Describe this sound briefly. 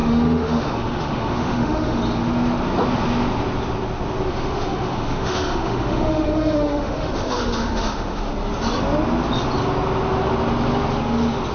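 Renault R312 city bus's diesel engine and drivetrain running under way, heard from inside the cabin.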